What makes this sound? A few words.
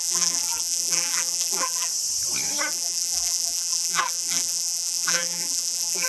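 pig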